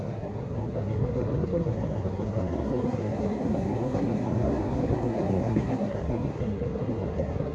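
Freight train cars, loaded coal cars and then tank cars, rolling past: a steady noise of steel wheels running on the rails.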